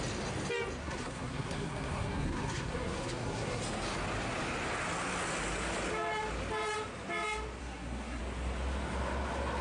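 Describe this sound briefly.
Heavy road traffic.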